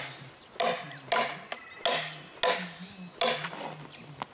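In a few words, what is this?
hatchet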